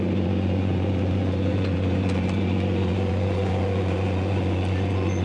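John Deere 8520T track tractor's 8.1-litre engine running steadily under load while pulling a tillage disk, heard from inside the cab as a constant low drone.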